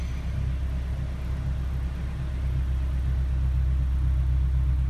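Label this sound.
mechanical hum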